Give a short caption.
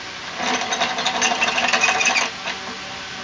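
Pipe clamps being tightened by turning their screw handles.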